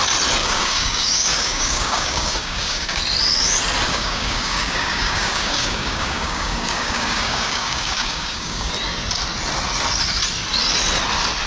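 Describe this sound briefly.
1/8 scale electric on-road RC race cars (Serpent 989e/990e pan cars) running on the circuit: repeated short rising whines of the electric motors and gears as cars accelerate past, over steady tyre and drivetrain noise.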